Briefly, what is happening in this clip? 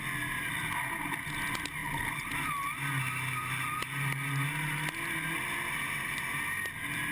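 Winged dirt late model race car's V8 engine heard from inside the car at racing speed. The revs rise and fall again and again through the laps.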